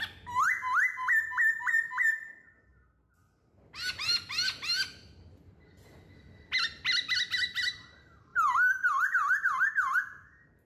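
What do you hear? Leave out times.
Black-throated laughingthrush (poksay Hongkong) singing loud, varied whistled phrases, about seven in a row with short pauses between them. Several phrases are runs of quickly repeated rising or swooping notes.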